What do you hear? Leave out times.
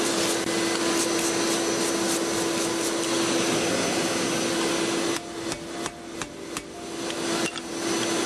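Air blower on a coal-fired brake drum forge running steadily with a constant hum, driving air into the fire to bring the iron up to heat.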